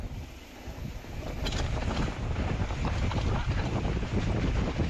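Wind buffeting the microphone of a mountain bike on a fast downhill trail ride, with irregular rattles and knocks from the bike over rough ground; the noise swells about one and a half seconds in.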